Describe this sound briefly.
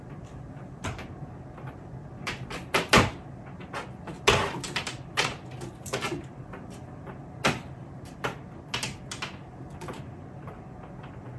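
A cat swatting at a toy dangling on a wire from a carpeted cat tree: irregular knocks, taps and clatters as paws strike the toy and the tree.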